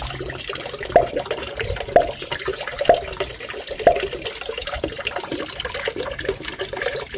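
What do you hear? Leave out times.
Small fountain pump's water jets splashing and trickling steadily into a shallow turtle tank.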